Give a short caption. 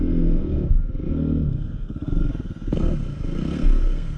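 Suzuki RM-Z250 single-cylinder four-stroke dirt bike engine heard from on the bike.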